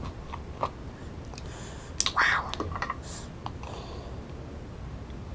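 Orange plastic screw cap twisted off a glass jar, then a metal spoon clicking and scraping against the jar as it scoops out thick shrimp paste. It comes as a string of sharp clicks, loudest and busiest about two to three seconds in, and goes quiet near the end.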